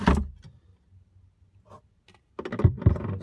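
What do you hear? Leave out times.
Irregular rustling and scraping handling noise as a braided faucet connector is worked by hand onto a sink's water supply fitting, close to the microphone.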